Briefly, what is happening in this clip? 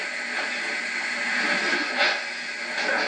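Indistinct, muffled voices over a steady hiss, with scattered short knocks.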